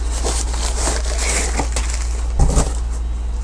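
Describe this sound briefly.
A cardboard shipping box and a plastic bubble mailer being handled and unpacked: scattered rustling and light taps.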